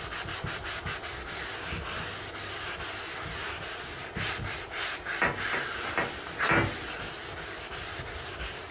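Scotch-Brite abrasive pad scrubbed back and forth along a roll-cage tube in quick strokes, a dry rubbing scratch, cleaning mill scale and grease off the tube before welding and paint. One sharper, louder stroke about two-thirds of the way through.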